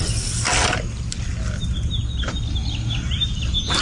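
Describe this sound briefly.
Birds chirping in many quick, repeated downward-sliding notes over a steady low rumble.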